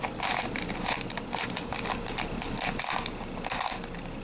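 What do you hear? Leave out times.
Plastic face-turning octahedron puzzle being turned by hand, its faces clicking and clacking as they turn, in quick runs of several clicks with short pauses between.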